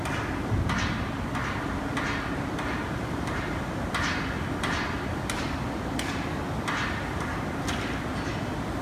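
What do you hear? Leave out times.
Blast furnace tap hole being opened.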